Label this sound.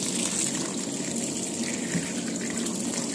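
water tap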